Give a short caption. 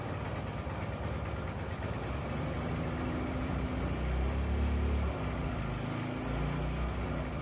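Predator 212 single-cylinder four-stroke engine on a McLane reel mower running close by.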